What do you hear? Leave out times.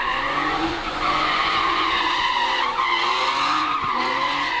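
Car drifting in circles on wet asphalt: the engine revs hard, its pitch swinging up and down.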